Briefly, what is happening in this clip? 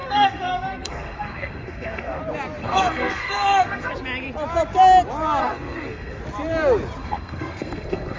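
Several people on a sports sideline talking and calling out at once, indistinct chatter with no single clear voice and a few louder shouts.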